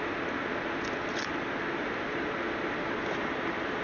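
Steady room hiss with no other sound except a single faint tick about one and a half seconds in.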